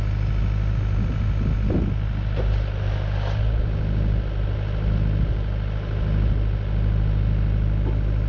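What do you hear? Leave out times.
Yanmar B55W-2 wheeled excavator's diesel engine running steadily while the hydraulic boom and bucket are worked.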